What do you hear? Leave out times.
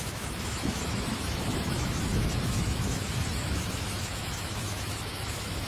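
Steady hiss.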